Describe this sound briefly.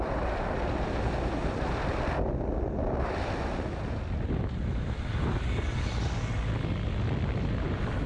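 Motorcycle at road speed heard through the bike-mounted camera's microphone: loud, steady wind rush buffeting the mic over engine and tyre noise.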